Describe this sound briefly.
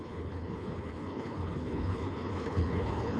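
Low-floor electric tram approaching, passing close and running away: wheels on the rails with a steady low hum and a faint electric whine that glides in pitch.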